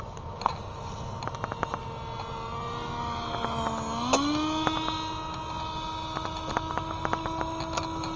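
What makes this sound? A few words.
RC airplane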